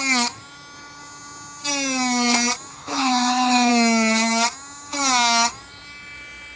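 Dremel Stylo rotary tool whining in four short bursts as its 3 mm cutter carves into the wooden bowl rim, the pitch sagging a little at the start of each burst.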